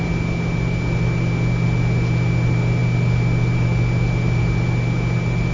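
Steady low hum under an even hiss, with a thin high-pitched whine held throughout; nothing starts or stops.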